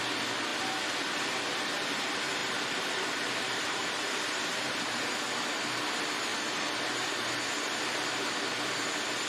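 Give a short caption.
Steady loud rushing noise that does not change, with a faint low hum beneath it.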